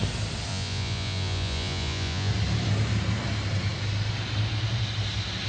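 Steady hiss of refrigerant escaping from a Toyota Revo's air-conditioning system, over a low steady hum. The leak is taken as the cause of its weak cooling.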